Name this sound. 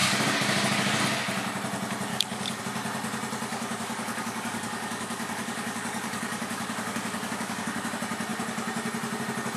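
motorcycle engine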